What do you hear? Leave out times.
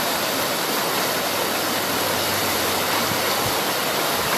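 Swollen, fast-flowing muddy river rushing steadily.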